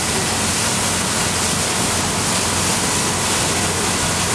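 Motorboat running at speed: a steady, loud rush of wind and churned water, with a low engine drone underneath.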